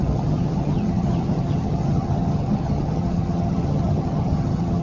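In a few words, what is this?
car engine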